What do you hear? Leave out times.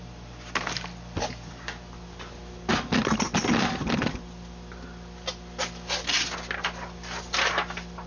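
Scattered faint knocks and rustles over a steady low hum.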